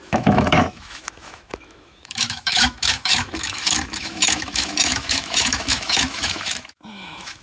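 Hand pump being worked, its water gushing from the spout into a plastic bucket in rhythmic pulses, then stopping abruptly about seven seconds in. A short pitched call sounds about half a second in.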